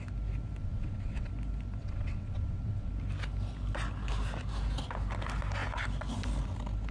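Hands handling a clear plastic earphone case and the cardboard accessory tray of a phone box: a few faint ticks at first, then a dense run of crinkles, taps and rustles from about three and a half seconds in until near the end.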